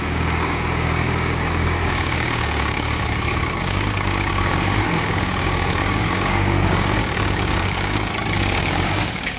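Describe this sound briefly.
Diesel tractor engines working under load as a Swaraj 855 FE tows a straw-laden trolley and Eicher 557 out of soft, muddy ground. The engine sound is steady and grows slightly louder.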